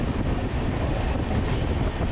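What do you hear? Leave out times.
Passenger train running on the rails, heard from aboard: a steady loud rumble with wheels clacking over rail joints.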